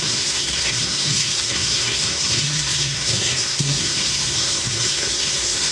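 Kitchen sink tap running in a steady stream, the water splashing over hands into the sink.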